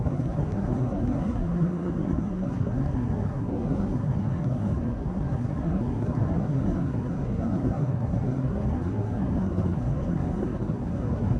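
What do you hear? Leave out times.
Steady, deep cabin drone of a Boeing 737-800 in flight, heard from a window seat: the noise of its CFM56-7B turbofan engines and of air rushing past the fuselage.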